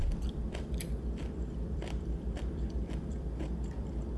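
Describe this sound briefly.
Close-miked chewing and biting of food, with a few sharp taps of wooden chopsticks against a ceramic plate.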